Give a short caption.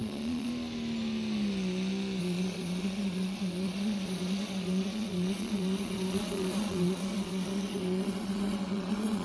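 Dodge Ram diesel pickup at full throttle dragging a weight-transfer pulling sled.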